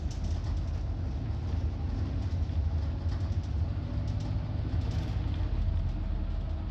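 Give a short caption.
Ride noise inside a city bus under way: a steady low rumble of the engine and tyres on the road, with occasional rattles and knocks from the body and fittings and a faint steady whine.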